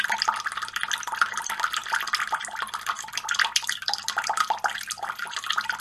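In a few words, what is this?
water fountain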